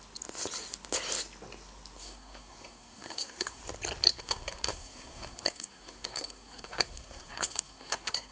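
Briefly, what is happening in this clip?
A person biting into a sushi roll and chewing it, with many small sharp clicking mouth sounds throughout.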